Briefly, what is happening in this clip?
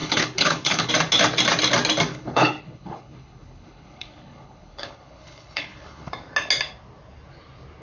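Metal kitchen utensils clinking and scraping against a glass mixing bowl and plate as semolina is spooned into the batter.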